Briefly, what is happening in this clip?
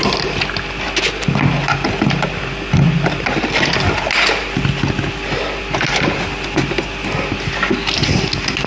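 Irregular clicks, taps and scrapes of fingers and a screwdriver on the plastic parts and wiring connector of a dishwasher's heater pump, working the temperature sensor loose, over a faint steady hum.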